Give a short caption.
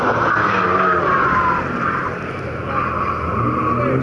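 Several rally cars in turn being driven hard around a tight tarmac course, engines revving up and dropping back through gear changes, with repeated bouts of tyre squeal as the cars slide through the corners.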